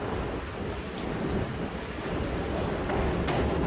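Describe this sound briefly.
Steady splashing of swimmers in an indoor pool.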